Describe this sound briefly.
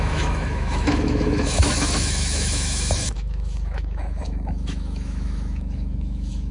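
Delivery lorry's diesel engine running steadily.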